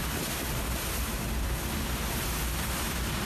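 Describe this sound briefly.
Steady wind buffeting the microphone on the open deck of a moving ferry, with the rush of choppy harbor water beneath it.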